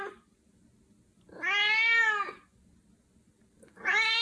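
An 18-year-old white domestic cat meowing repeatedly: drawn-out meows about a second long, each rising and falling slightly in pitch. One ends right at the start, a full one comes in the middle, and another begins near the end.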